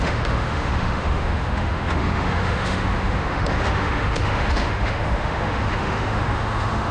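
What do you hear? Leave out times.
Street traffic: cars driving past on a city road, a continuous rush of engines and tyres.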